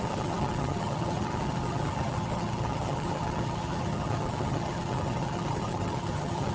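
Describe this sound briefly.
Cessna 172's piston engine and propeller droning steadily in cruise flight, heard from inside the cabin.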